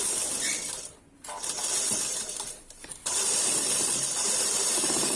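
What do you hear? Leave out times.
Sewing machine stitching in three short runs with brief stops between them, the fabric being pleated into small gathers by hand as it is sewn.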